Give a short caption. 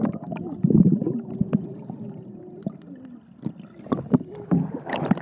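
Swimming-pool water splashing and churning around a camera held at the surface, in several loud bursts.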